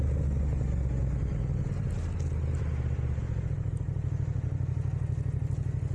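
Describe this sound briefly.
Yamaha MT-07 (FZ-07) 689 cc crossplane parallel-twin engine and exhaust under way in city riding.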